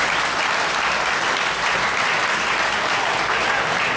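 Crowd applauding in a large hall, the clapping slowly dying down.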